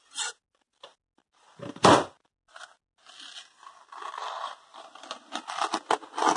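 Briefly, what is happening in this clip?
A knife blade scraped in quick, repeated strokes over a sharpening waterstone.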